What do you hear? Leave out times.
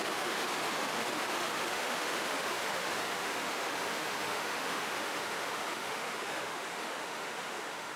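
Mountain stream rushing and splashing over rocks.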